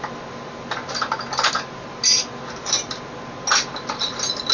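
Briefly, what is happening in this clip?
Small metal tools and drill bits clinking and rattling as they are rummaged through in a workbench drawer, in scattered clusters of sharp clicks.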